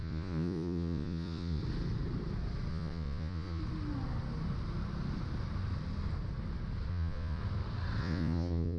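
Yamaha Aerox 155 scooter's single-cylinder engine running at low speed in traffic, its note rising and falling slightly with the throttle, under a steady heavy rumble.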